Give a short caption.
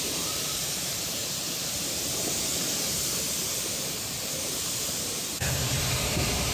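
Gravity-feed paint spray gun hissing steadily as it sprays paint.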